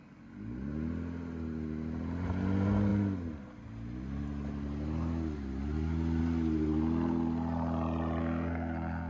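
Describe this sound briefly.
Jeep Gladiator's engine revving in repeated rising and falling swells as it crawls over a rutted dirt trail.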